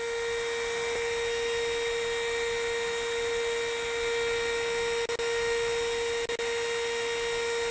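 Small electric spindle motor of a homemade CNC mill running at a steady speed: a constant high whine with even overtones. It dips briefly twice, about five and six and a half seconds in.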